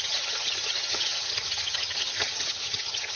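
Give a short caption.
Garlic cloves, curry leaves and spice seeds sizzling in hot oil in a non-stick wok.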